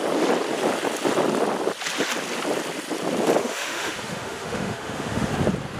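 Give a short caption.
Small waves lapping and splashing over flat shore rocks, with wind on the microphone.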